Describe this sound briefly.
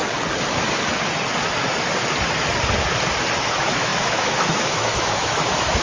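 Shallow rocky stream.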